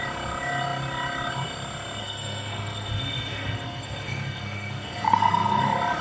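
CNC gantry drilling-milling machine drilling a metal plate under coolant: a steady machine whine made of several held tones. It gets briefly louder about five seconds in.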